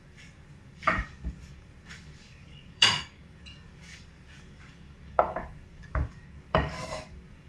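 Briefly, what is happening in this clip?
A Chinese cleaver knocking and scraping on a wooden cutting board.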